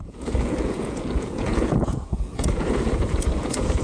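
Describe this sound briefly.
Wind buffeting the microphone and a mountain bike's tyres rolling fast over a packed dirt trail, with clicks and rattles from the bike.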